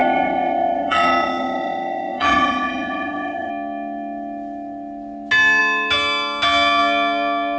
Beffroi de Bergues - Département du Nord
Maître carillonneur : Mr Jacques Martel
13 June, 11:15